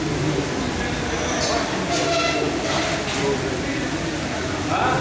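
Indistinct voices of people talking, over a steady low rumble of background noise.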